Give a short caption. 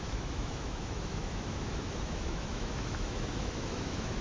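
Fast-flowing stream rushing steadily, an even hiss with a strong low rumble.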